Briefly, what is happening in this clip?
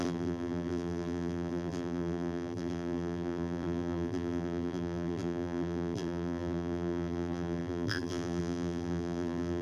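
Metal spoon and spatula clinking and scraping against a frying pan and a small bowl, with scattered sharp clinks over a steady hum and hiss.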